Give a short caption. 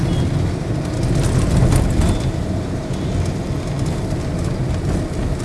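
Steady engine and road rumble from driving in dense city traffic.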